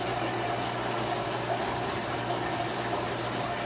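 Aquarium filter pump running: a steady low hum with a constant wash of moving water.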